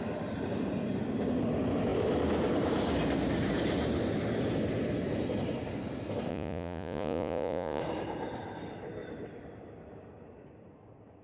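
Tail end of an intermodal freight train rolling past: a steady rumble and clatter of loaded container cars on the rails. It fades away over the last few seconds as the final car goes by.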